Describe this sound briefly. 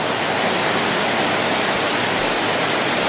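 Water jets from an overhead spray rig drenching a car's body in a water-leak test booth.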